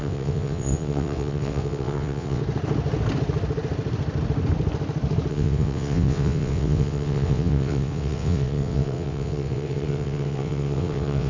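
Motor scooter engine running steadily at low speed with an even, fast pulse, heard from aboard a scooter riding a rough, narrow dirt track.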